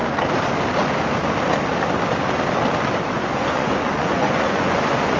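Harley-Davidson Fat Boy V-twin running steadily at cruising speed, mixed with wind and road noise, with no change in speed.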